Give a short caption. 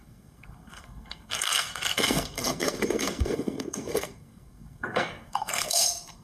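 Crackly, crunchy handling noises as glittery pressed makeup is crumbled and scraped onto glossy slime. They come in irregular bursts, with a few sharp plastic clicks.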